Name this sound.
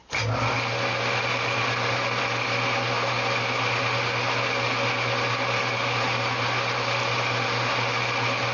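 lathe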